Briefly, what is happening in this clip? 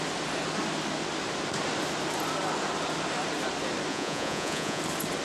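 Steady din of a large indoor sports hall: indistinct background voices over a constant wash of noise.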